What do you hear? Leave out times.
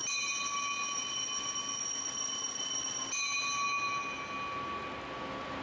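Altar bells rung at the elevation of the host after the words of consecration.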